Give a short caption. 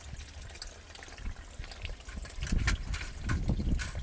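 Storm water trickling and running in a corrugated drain pipe.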